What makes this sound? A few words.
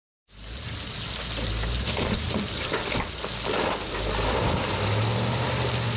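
sawmill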